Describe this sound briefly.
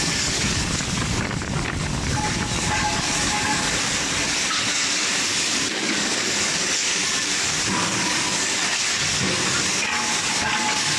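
Steady forge-shop machinery noise: a loud continuous hiss with low rumble from the hydraulic die forging hammer and its line, broken by a few scattered knocks.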